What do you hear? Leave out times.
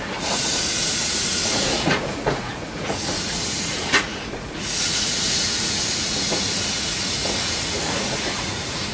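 A man blowing up an inflatable pony toy by mouth: long hisses of breath pushed through its valve, about five blows.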